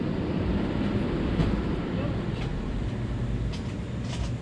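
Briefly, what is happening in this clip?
Street noise: a steady rumble of vehicle traffic with background voices and a few scattered clicks.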